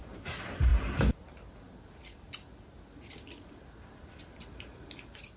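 Grooming scissors snipping a Pomeranian puppy's fur, in short, scattered snips. A dull thump about a second in is the loudest sound.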